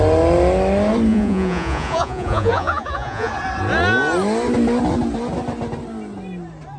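Car engine revving hard as a car accelerates past, its note climbing for about two seconds and then dropping as it goes by, followed by more rising and falling revs, with a crowd shouting over it.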